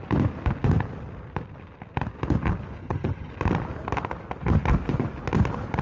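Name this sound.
fireworks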